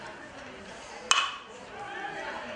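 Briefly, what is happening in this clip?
Metal baseball bat striking a pitched ball.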